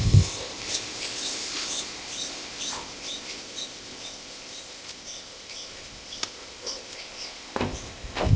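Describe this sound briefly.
Outdoor ambience of birds chirping steadily with short, rapid repeated calls, with occasional rustles and soft bumps close to the microphone.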